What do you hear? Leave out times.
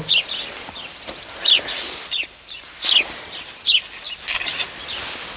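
Small birds chirping in short, repeated downward notes over steady outdoor background noise. A few sharp knocks or clicks break in.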